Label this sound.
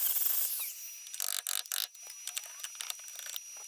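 angle grinder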